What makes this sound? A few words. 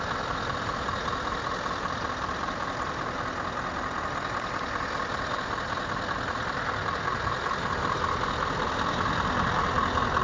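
truck engine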